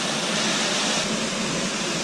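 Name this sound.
waterfall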